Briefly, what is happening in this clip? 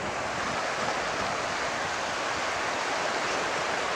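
Small waves breaking and washing in over shallow water on a sandy shore, a steady rushing.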